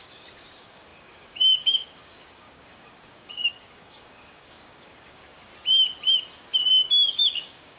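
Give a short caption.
Green cuckoo calling.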